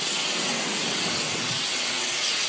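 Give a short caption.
Electric shearing handpiece running steadily, its cutter buzzing through alpaca fleece.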